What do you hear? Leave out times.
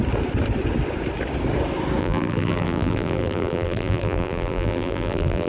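Wind buffeting the microphone and tyre rumble from a bicycle riding on a concrete road, under a thin steady whine that slowly rises in pitch.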